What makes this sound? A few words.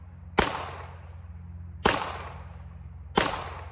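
pistol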